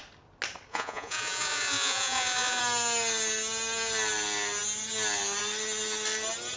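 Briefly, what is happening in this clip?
Handheld electric power tool cutting into a plastic airbox: a few short trigger blips.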